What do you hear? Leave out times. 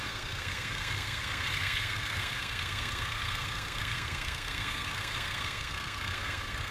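Upgraded mini bike's engine running steadily, with a heavy low rumble throughout.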